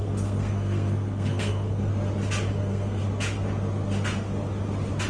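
Light clicks and knocks of a cupboard door holding mops and a stick vacuum, about once a second, over a steady low hum.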